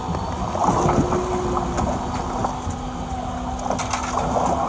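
Fishing boat's engine running steadily at a low hum, with choppy water washing against the hull and a couple of sharp clicks about four seconds in.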